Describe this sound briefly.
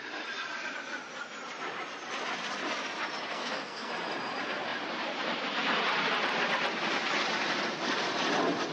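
Jet noise from a formation of Dassault/Dornier Alpha Jet trainers passing overhead. It builds steadily.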